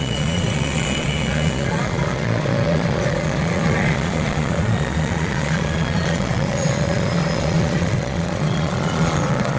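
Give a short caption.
Roadside street noise: a steady low rumble of passing traffic with indistinct voices mixed in.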